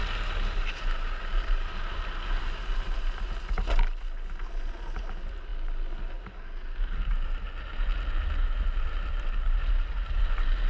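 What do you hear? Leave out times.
Wind rushing over the microphone and the wheels of a downhill speed trike rolling fast on asphalt: a steady rushing noise with a low rumble underneath.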